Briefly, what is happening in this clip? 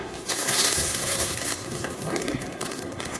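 Kitchen handling noise: a plastic piping bag crinkling while it is filled with butterscotch sauce, with three sharp knocks or clinks of utensils or glassware.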